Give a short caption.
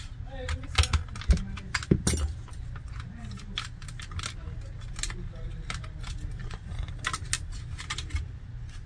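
Irregular light clicks and taps of a hand screwdriver, small screws and the plastic housing of a Huawei 5G router being handled as it is screwed back together, over a low steady hum.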